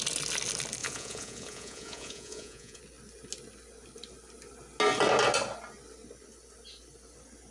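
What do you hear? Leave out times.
Water pouring and sloshing in a metal bowl of pigeon peas as they are rinsed.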